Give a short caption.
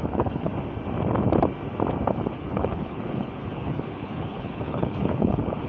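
Wind buffeting the microphone, rumbling and gusting irregularly, over a steady low drone with a few faint steady whining tones.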